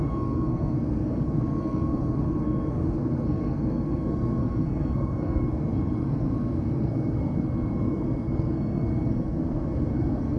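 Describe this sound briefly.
Steady cabin noise of a Boeing 737 MAX in flight, heard from a seat over the wing: a dense low rumble of airflow and its CFM LEAP-1B turbofan engines, with a thin steady high whine running through it.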